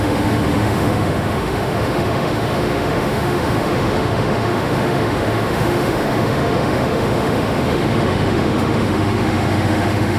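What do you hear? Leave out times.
EMD diesel-electric locomotive, built as a GP35, running at full throttle with a loud, steady engine drone. It is working under very heavy load, about 900 amps on the traction motors, while the train crawls along below 20 km/h.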